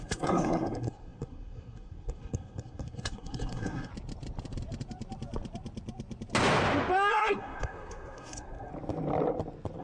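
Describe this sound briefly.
Paintball markers firing rapid strings of shots.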